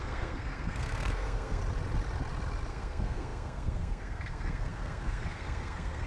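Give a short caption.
A line of vintage tractors driving past one after another, their engines running in a continuous low rumble.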